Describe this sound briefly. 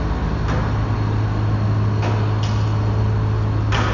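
Case IH 2388 combine's diesel engine running steadily as the machine is driven.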